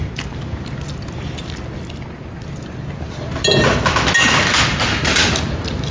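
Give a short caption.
Forks clinking and scraping on china pasta plates while eating tagliatelle.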